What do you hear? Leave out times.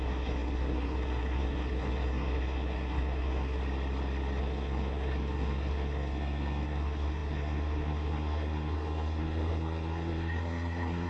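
Truck engine running steadily while towing a loaded equipment trailer.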